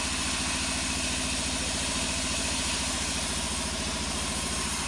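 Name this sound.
sawmill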